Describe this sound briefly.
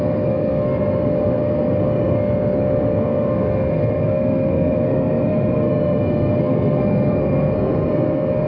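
Mobula 7 micro FPV quadcopter's small brushless motors and propellers buzzing in flight: a loud, steady high whine over a rough hiss, its pitch wavering only slightly.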